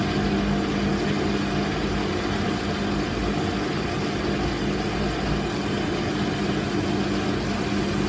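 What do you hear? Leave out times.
Hoover Nextra HNWL 7146 front-loading washing machine in its wash cycle, the drum tumbling a waterlogged duvet: a steady motor hum over the churning of the wet load.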